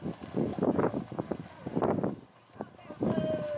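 People talking close by, the words unclear. Near the end a drawn-out tone slides slowly down in pitch.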